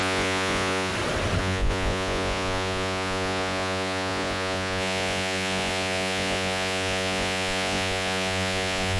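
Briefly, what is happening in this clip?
Mountain stream running over rocks.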